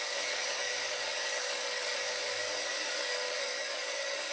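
Razor E100 scooter's 24-volt brushed DC motor running steadily with no load, driving the chain, fed straight from a bench supply. It runs extremely weak because the supply is limiting the current to 1 amp.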